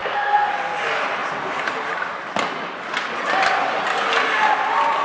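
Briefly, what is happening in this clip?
Ice hockey play echoing in a near-empty rink: skates scraping the ice, sharp clacks of sticks on the puck and hits against the boards, with players shouting to each other.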